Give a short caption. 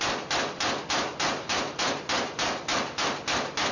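Ship-mounted remote-operated autocannon firing at sea.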